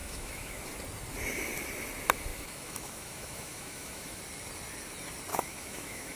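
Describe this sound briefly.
Forest ambience: a steady, high insect buzz.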